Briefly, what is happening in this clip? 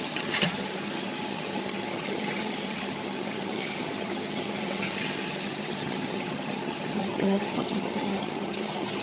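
Chicken pieces deep-frying in a pan of hot oil: a steady sizzle.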